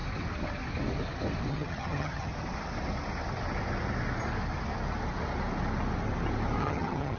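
Street traffic: cars and a city bus driving past, a steady engine-and-tyre rumble that grows a little louder toward the end and then drops off.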